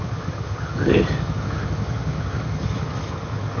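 Triumph Bobber Black's 1200cc liquid-cooled parallel-twin engine running steadily, a low even hum with no revving. A short vocal sound from the rider comes about a second in, and speech starts at the very end.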